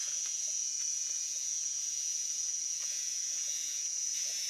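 Steady high-pitched chorus of insects, one unbroken tone.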